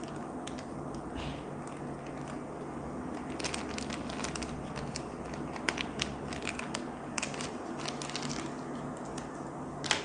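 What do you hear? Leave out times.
Small clear zip-lock plastic bag crinkling and rustling as it is handled and opened by hand.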